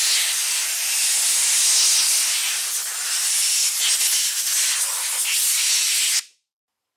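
Compressed-air blow gun giving one long, loud hiss as it blasts loose, chipping paint off an intake manifold, then cutting off sharply near the end.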